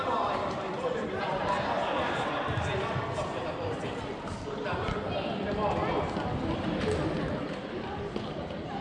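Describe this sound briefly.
Floorball play in a large sports hall: players and coaches shouting and calling, with the clack of sticks and the plastic ball and footfalls on the court.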